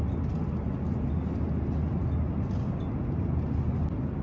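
Airliner cabin noise in flight: a steady, even low rumble.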